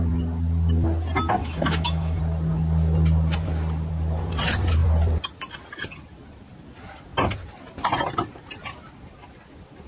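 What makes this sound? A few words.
metal clinks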